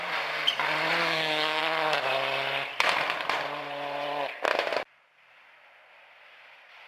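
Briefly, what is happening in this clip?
Rally car engine at full throttle on a gravel stage, its pitch stepping through gear changes.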